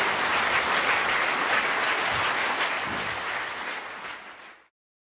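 Audience applauding at the end of a play: a dense, steady wash of clapping that fades over the last couple of seconds and stops abruptly about four and a half seconds in.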